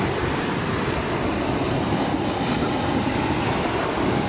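Ocean waves breaking and washing up the beach: a steady rush of surf with no break.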